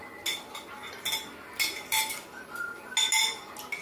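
A metal spoon clinking against a ceramic soup bowl: about six light, irregular clinks with a short ring, the loudest a little after three seconds in.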